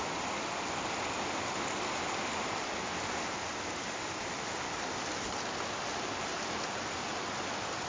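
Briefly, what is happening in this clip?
Heavy rain falling steadily on leafy vegetation and wet ground.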